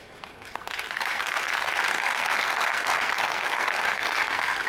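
Audience applauding: a crowd's clapping starts about a second in and keeps going at a steady level.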